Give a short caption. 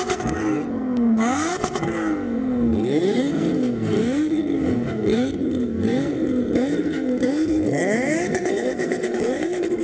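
Alfa Romeo 3.0 24-valve Busso V6 idling with a few short revs.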